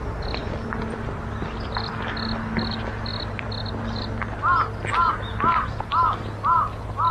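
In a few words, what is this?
crow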